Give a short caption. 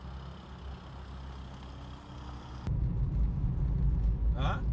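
Open-air ambience: a steady low rumble with a soft hiss that swells and fades.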